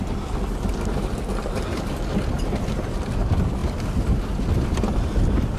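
Inside the cab of a 4x4 crawling along a rocky desert trail: the engine runs low and steady, with the tyres crunching over gravel and loose rock.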